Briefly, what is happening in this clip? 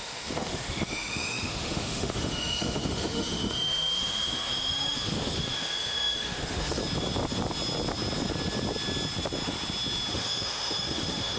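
AgustaWestland AW119 Koala's single turboshaft engine spooling up during start-up.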